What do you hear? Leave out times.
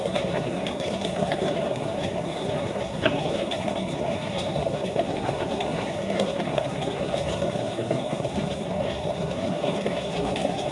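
Pot of black-eyed peas boiling steadily on the stove, a continuous bubbling hiss. Light clicks of a ladle against the pot come now and then.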